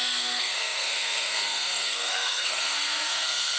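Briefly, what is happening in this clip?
Handheld electric circular saw with a diamond blade cutting a granite countertop, a continuous motor whine with grinding.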